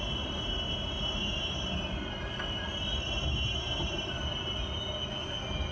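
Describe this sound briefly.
New York City subway car running, heard from inside the car: a long, high metallic squeal that wavers slightly in pitch, over the steady low rumble of the train.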